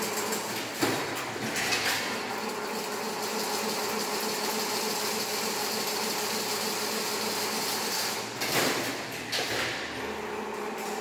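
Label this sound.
fencing machine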